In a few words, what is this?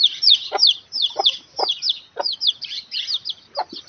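chick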